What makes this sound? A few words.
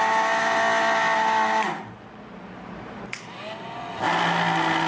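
electric motor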